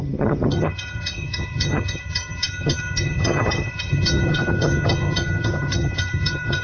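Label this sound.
crossing bell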